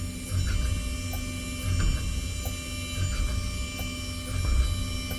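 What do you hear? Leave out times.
Five-axis CNC machining centre running: a steady high spindle whine over a low rumble, with faint ticks.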